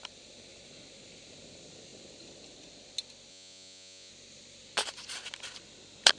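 Steady hiss with a few clicks, then a cluster of rustling clicks about five seconds in and several sharp knocks near the end: a tower climber's gloved hands and gear handling the steel tower members close to a head-mounted camera.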